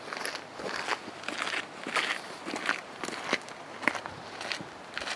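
Footsteps on a forest trail, an uneven series of steps at about two a second.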